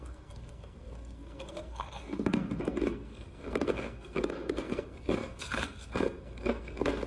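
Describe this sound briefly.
A person biting and chewing ice.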